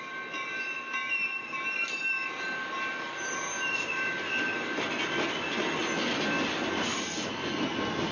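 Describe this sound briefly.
A railroad crossing bell rings in quick, even strokes as a Trinity Railway Express bilevel commuter train rolls through the crossing.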